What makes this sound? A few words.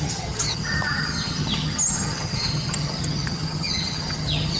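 birds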